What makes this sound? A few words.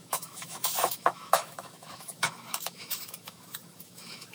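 plastic sleeve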